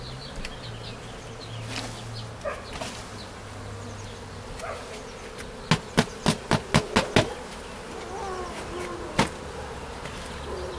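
Honey bees buzzing steadily around an open observation hive. About five and a half seconds in come seven sharp knocks in quick succession, getting closer together, and a single knock a couple of seconds later; these knocks are the loudest sounds.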